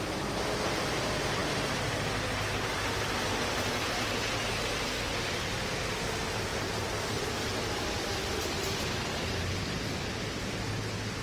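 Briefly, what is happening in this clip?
A convoy of military trucks and light utility vehicles drives past one after another, engines running and tyres hissing on a wet road.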